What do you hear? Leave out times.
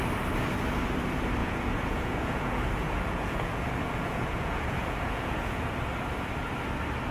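Tea-factory processing machinery running.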